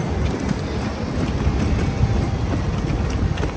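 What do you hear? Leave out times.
Outdoor street ambience: a steady low rumble of traffic and wind on the microphone, with a few faint ticks scattered through it.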